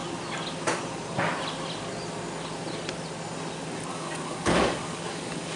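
A single loud sharp thump about three-quarters of the way through, with a couple of faint knocks before it, over a low steady background.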